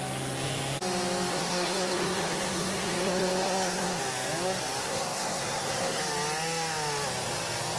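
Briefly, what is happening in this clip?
Gasoline chainsaws running and cutting into blocks of wood during chainsaw carving. The engine pitch rises and falls repeatedly as the saws rev and bite into the cut, and the sound shifts abruptly a few times.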